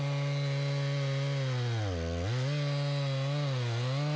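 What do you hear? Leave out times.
Two-stroke chainsaw held at high revs cutting through oak wood, its pitch sagging several times as the chain loads up in the cut.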